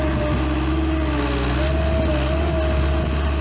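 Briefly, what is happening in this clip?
The four-cylinder diesel engine of a John Deere 270 skid steer running steadily.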